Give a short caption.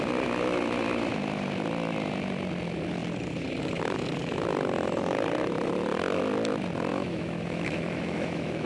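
Motocross dirt bike's engine, heard from on the bike, revving up and falling back over and over as it is ridden hard round the track.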